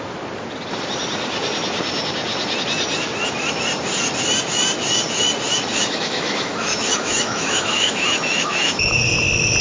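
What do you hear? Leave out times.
Night chorus of crickets and other insects.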